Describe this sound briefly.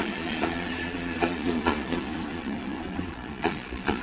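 Passenger coaches rolling past on the rails, their wheels clicking over the rail joints over a steady rumble.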